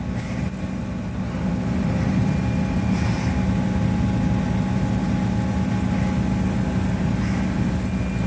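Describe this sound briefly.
CNC vertical machining centre milling a long metal extrusion with a small end mill under coolant.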